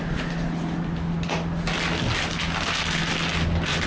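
Crinkling and rustling of parts packaging as car parts are handled and taken out of a box, with a single sharp click about one and a half seconds in.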